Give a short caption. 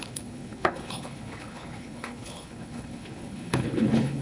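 Small clicks and taps of a precision screwdriver and an iPhone 6 Plus being handled on a tabletop.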